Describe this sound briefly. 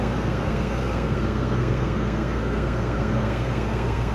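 Rooftop RV air conditioner switched on at its ceiling knobs.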